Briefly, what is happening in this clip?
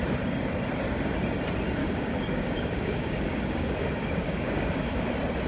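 Empty coal hopper cars of a long freight train rolling past at a steady speed: continuous steel-wheel-on-rail noise that holds an even level throughout.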